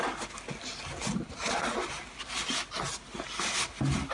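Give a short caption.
Carrycot fabric rustling and its sewn-in plastic insert scraping along the groove of a Bugaboo Fox stroller frame as it is pulled around by hand.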